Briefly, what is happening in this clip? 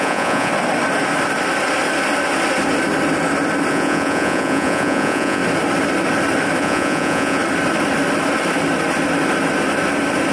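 Jet engine running steadily, a loud even roar with a faint whine over it.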